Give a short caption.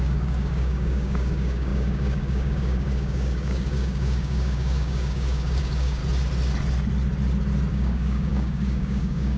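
Single-engine floatplane's piston engine and propeller running steadily as the plane taxis on water, heard from inside the cockpit.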